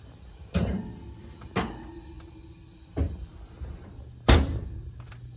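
Oven door opened with a clunk, a metal loaf pan set down on the wire oven rack with a short metallic ring, another knock, then the oven door shut with the loudest bang near the end. A low steady hum runs underneath.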